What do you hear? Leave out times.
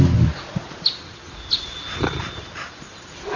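Animal sounds from Google's 3D AR animals played through a phone.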